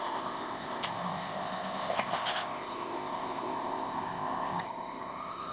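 Car driving along with its engine running steadily, with a few short clicks about two seconds in.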